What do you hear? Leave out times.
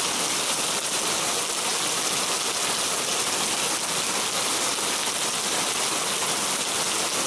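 Steady rain falling: an even, unbroken hiss of many drops, with faint individual drop ticks.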